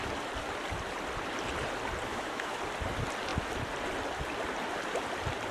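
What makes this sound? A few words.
river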